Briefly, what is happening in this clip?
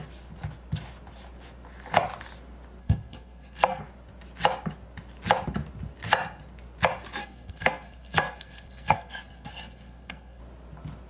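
A chef's knife slicing green onions on a wooden cutting board.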